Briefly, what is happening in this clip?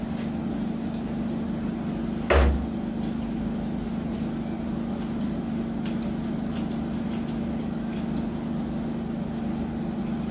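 Grooming scissors snipping irregularly at the fur of a small dog's paw, over a steady low hum.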